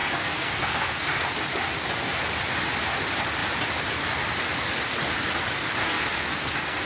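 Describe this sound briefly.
Heavy hail mixed with rain falling on a wet tarred street: a dense, steady clatter and hiss with no let-up.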